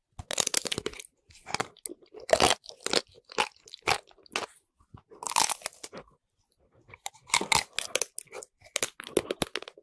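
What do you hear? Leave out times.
Close-miked biting and chewing of chocolate-coated ice cream bars, some with a nut-studded shell.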